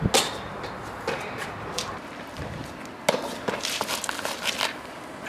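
Sneakers landing hard on concrete after a jump over metal railings, a thump less than a second in, followed by a few lighter steps and then a quick run of scuffs and taps as hands and feet work along a steel railing.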